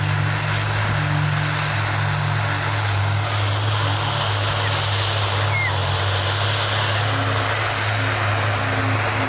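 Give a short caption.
Tractor's diesel engine running steadily under load while pulling a plough, a constant low drone.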